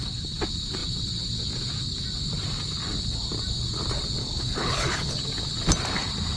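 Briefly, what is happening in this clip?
Insects (crickets or cicadas) trilling steadily at a high pitch.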